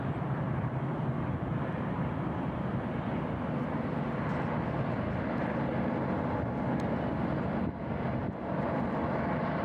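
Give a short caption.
Freight train rolling past: a steady rumble of wheels on rail.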